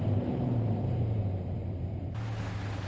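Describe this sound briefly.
A 1971 Plymouth Road Runner's V8 engine runs as the car is driven.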